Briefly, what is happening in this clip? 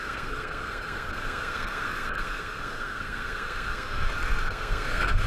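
Whitewater rapids rushing steadily around a kayak, with a few dull knocks and splashes against the boat.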